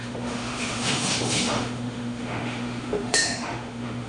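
Kitchen tap running as a metal measuring spoon is rinsed under it, then a single sharp clink about three seconds in.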